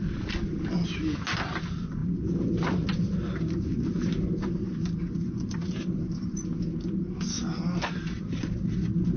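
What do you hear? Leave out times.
Metal buckles and rings on a donkey's pack saddle clinking and jingling in scattered sharp clicks as the straps are undone and the saddlebags lifted off.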